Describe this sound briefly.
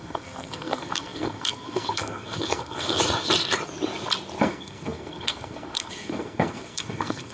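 A person chewing and biting mouthfuls of rice, boiled pork and raw green chilli close to the microphone.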